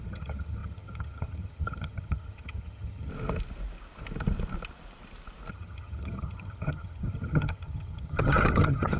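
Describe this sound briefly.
Muffled knocks, rubbing and water movement picked up by an underwater camera housing as fish on a stringer and a speargun are handled, over a faint steady high tone.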